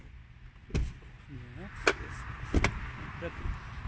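Knocks and clunks from the rear seat fittings of a car being handled by hand: three sharp knocks, about a second in, about two seconds in and, loudest, near three seconds in, with a brief mutter between them.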